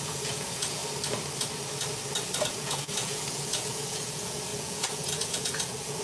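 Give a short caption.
Scattered light ticks and crackles from hot oil and a slotted spoon as fried plantains are lifted out of the pan onto a plate, over a steady low hum.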